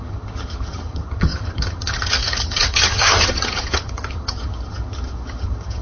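Foil trading-card pack wrapper being torn and crinkled in a run of rustles, loudest about three seconds in.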